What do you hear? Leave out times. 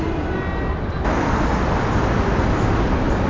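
City street sound cut together from several short clips: traffic noise and background voices.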